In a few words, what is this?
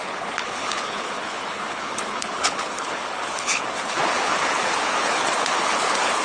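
water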